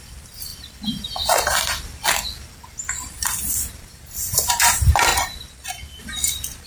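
Steel garden spade digging into soil, with short scraping crunches: a few about one and a half seconds in and a louder cluster about four and a half seconds in.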